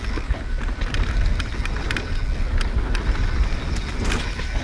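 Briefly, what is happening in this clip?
Mountain bike descending a dirt singletrack at speed: a constant low rumble of tyres rolling over the dirt, with frequent sharp clacks and rattles from the bike over bumps.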